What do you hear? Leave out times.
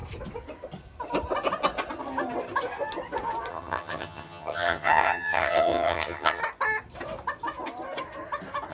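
Chickens in a coop.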